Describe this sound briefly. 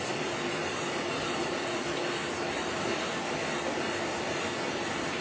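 Kase Equipment nine-colour dry offset cup and pail printing machine running: a steady, loud mechanical din with a faint constant hum in it.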